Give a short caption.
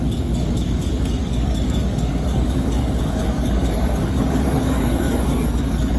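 A pair of diesel freight locomotives rolling slowly past in reverse, their engines giving a steady, deep rumble.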